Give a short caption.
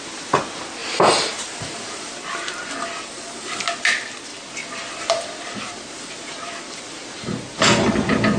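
A utensil stirring thick mole sauce in an enamelled cast-iron pot, with scattered knocks and clinks against the pot and short stretches of scraping.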